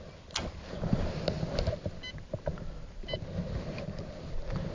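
Sharp clicks and knocks of a baitcasting rod and reel being handled in a kayak, the loudest a single click about half a second in. Two quick runs of fine ticking come near the middle, over a steady low rumble.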